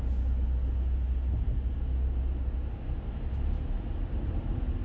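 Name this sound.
car interior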